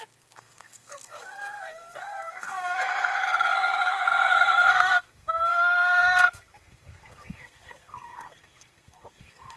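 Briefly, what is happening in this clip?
Chickens clucking.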